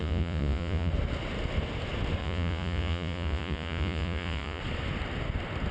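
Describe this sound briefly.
Steady rumble of tyres rolling fast over a gravel path, with wind buffeting the microphone.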